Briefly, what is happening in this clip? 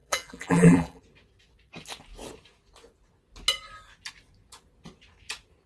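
A metal spoon clinking and scraping against a large porcelain soup bowl in many short, scattered taps. Between the taps come mouth sounds of sipping and eating soup.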